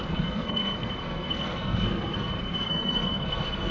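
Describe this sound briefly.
Wind rushing over the microphone and tyre rumble on asphalt from a bicycle riding along a paved path.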